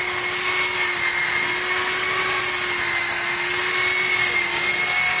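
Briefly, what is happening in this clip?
Electric rotary car polisher running with a steady high whine while its pad buffs painted car bodywork.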